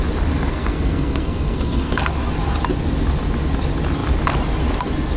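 Steady low rumble of road traffic, with four short sharp high clicks between about one and a half and four and a half seconds in.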